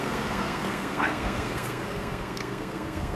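Steady background road-traffic noise, with a brief rising chirp about a second in.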